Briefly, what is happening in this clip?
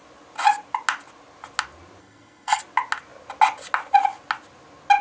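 Turkey pot call with a scratched glass playing surface over a walnut tone board in an oak pot, played with a striker.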